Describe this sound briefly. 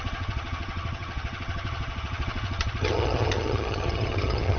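A band sawmill's gas engine idles steadily.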